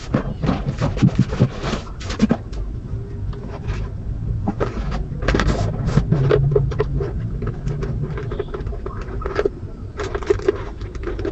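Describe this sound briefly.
Handling noise from a TV remote control and its batteries being fitted: irregular clusters of plastic clicks, taps and scrapes with short pauses between them.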